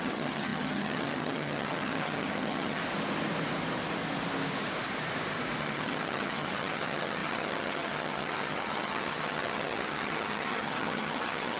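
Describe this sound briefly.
Three-rail O-gauge model trains rolling over the layout's track: a steady rushing hiss of metal wheels on steel rails with a faint low hum beneath.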